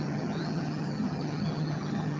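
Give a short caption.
Steady distant engine drone, which the uploader takes for a motorised paraglider flying near the summit.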